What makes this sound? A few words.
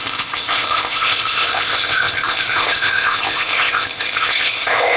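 sizzling fat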